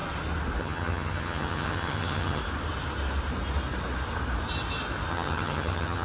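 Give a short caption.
Heavy rain and traffic on a flooded road: a steady wash of rain and tyres through water over a low rumble of bus and car engines.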